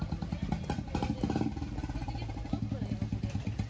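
Motorcycle engine running close by: a steady low drone with a fast, even pulse.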